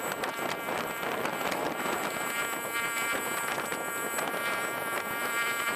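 Small gasoline engine of a wheel-line (side-roll) irrigation mover running steadily as it rolls the line across the field, heard as a thin, even buzz, with some wind noise on the microphone.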